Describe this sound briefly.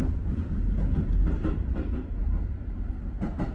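Keio Line electric commuter train running along the track, heard from inside the carriage: a steady heavy low rumble with irregular clicks and clacks of the wheels over the rails.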